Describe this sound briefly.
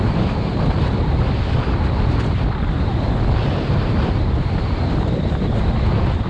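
Wind buffeting the action camera's microphone in a steady low rumble, over the rush and slap of water under a slalom windsurf board sailing at speed.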